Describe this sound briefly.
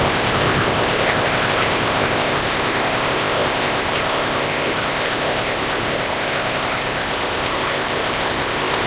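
Steady rain falling, an even hiss of drops with no breaks.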